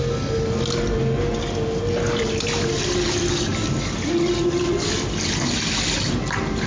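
Water splashing and trickling in a pedicure foot basin as it is scooped up with a small metal cup and poured over a foot, with several sharper splashes about four and a half to six seconds in.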